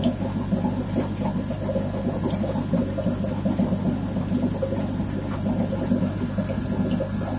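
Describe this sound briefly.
Aquarium equipment running steadily: water bubbling and trickling over a low electric hum from the tank's pump.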